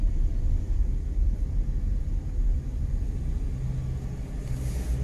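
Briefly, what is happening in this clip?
Cabin noise inside a VW Golf Mk7 creeping along in queuing traffic.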